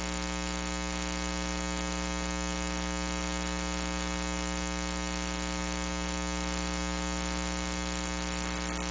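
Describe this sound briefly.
Steady electrical mains hum and buzz: a constant, unchanging drone with many overtones and nothing else standing out.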